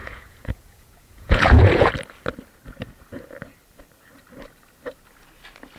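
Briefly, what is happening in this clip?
Water splashed by a swimming bull terrier, recorded at a camera right at the waterline.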